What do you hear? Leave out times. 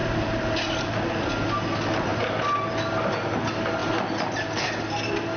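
Hydraulic excavator running with a steady whine while its demolition crusher jaws break into a concrete wall.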